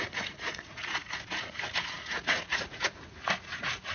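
Wet mesh foaming net being squeezed and kneaded by hand to work cleansing powder into a lather: a rapid, irregular string of small wet squishes and crackles.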